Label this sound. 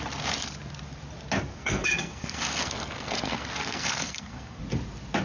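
footsteps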